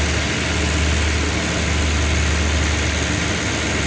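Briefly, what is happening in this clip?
Diesel engine of a standing passenger train idling, a steady low hum that does not change in pitch.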